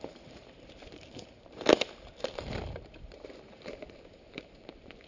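Footsteps crunching over rubble and dry brush, with scattered small cracks and rustles and one much louder sharp crack about one and a half seconds in.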